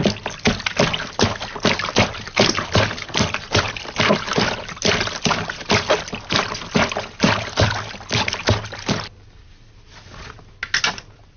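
Clothes being washed by hand in a basin of water: quick, irregular splashing and sloshing, about two or three strokes a second, which stops about three-quarters of the way through, leaving only a couple of faint splashes.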